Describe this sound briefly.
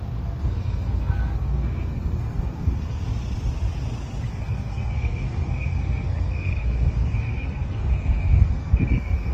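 Outdoor ambience: a low wind rumble on the microphone.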